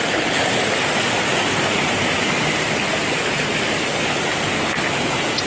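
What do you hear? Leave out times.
Forest stream rushing over rocks in small cascades: a steady, unbroken rush of water.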